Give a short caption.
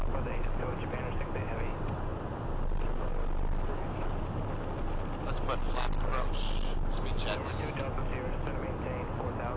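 Cockpit noise of a Cessna Citation 501 business jet descending: a steady rush of airflow and turbofan engines.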